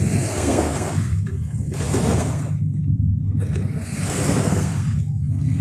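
Sea surf: small waves breaking and washing up the shore one after another, about every two seconds, over a steady low rumble.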